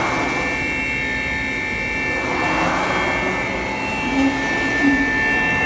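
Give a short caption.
The 15 HP HSK router spindle of an Anderson Maxxis 5-axis CNC router running with a steady high whine.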